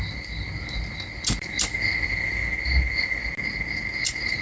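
A few short sharp clicks from a handheld lighter being flicked to light a bundle of incense sticks, two about one and a half seconds in and two more near the end, over a faint steady high-pitched background drone.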